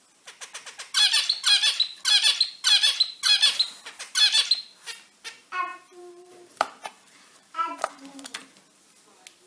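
Male zebra finch calling: a quick run of about six loud, squeaky repeated calls in the first half, then softer, lower notes and a few clicks.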